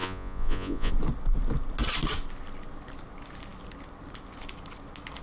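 Thick white glue-based slime with foam beads being squeezed and pulled apart by hand, stiffened by freshly added activator, giving sticky tearing and crackling sounds. There is one loud tear a little over one and a half seconds in, then only faint clicks.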